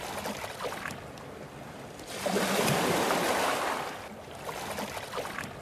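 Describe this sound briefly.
Sea waves washing.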